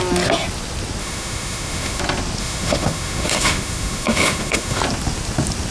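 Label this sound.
insect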